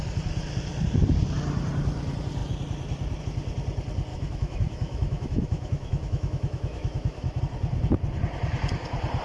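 A small engine idles steadily close by, as a low, rapid, even chugging.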